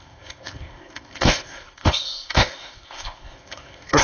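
Four gunshots fired at steel targets at an uneven pace, the last followed by a steel plate ringing on one steady tone.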